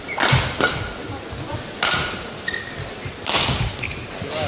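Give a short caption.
Badminton rackets hitting a shuttlecock back and forth in a long rally.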